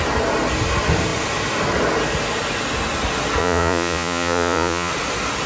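Handheld hair dryer running steadily, blowing hot air onto a section of hair wound around a round brush.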